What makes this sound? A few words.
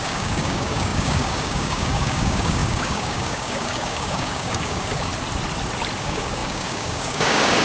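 river water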